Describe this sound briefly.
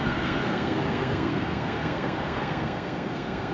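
Airbus A330 jet engines after landing, during rollout and slowing on the runway: a steady jet noise.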